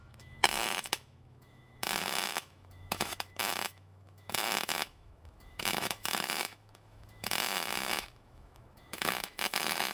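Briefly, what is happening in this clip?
Arc welder laying short welds on steel pipe, welding a collar onto a pipe for a gate hinge.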